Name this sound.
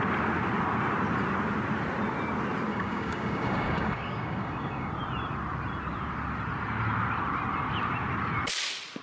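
rifle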